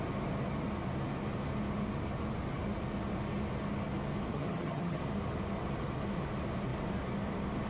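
Steady cabin drone of a Piper Meridian's turboprop engine and propeller in flight, a low even rumble with a steady hum under it.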